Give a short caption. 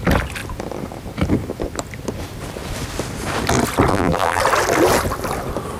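Oars of a small inflatable rowboat dipping and splashing as it is rowed, faint.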